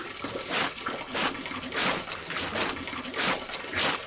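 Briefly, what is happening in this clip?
Clothes being washed by hand at a concrete laundry basin.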